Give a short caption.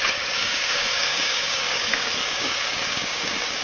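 A cooking pot on the fire hissing steadily, with faint scattered crackles, as the pork cooks.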